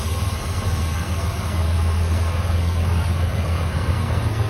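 Diesel trains at close range: a steady low engine rumble with rail noise from an Amtrak Pacific Surfliner beside the platform and BNSF freight locomotives coming in on the next track, growing a little louder about two seconds in.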